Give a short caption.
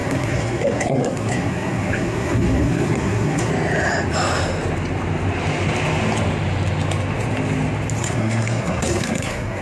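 Small plastic candy wrappers being torn open and crinkled by hand, with scattered clicks and taps of handling on the table over a low steady hum.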